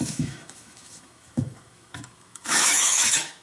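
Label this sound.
sharpening stone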